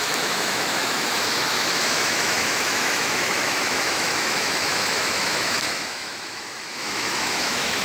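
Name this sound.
waterfall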